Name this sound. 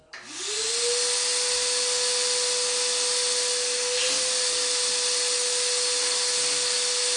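blower motor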